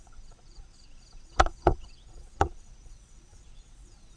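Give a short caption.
Distant chorus of animal calls, 'wo oo ak ak ak', carrying across a forested hill.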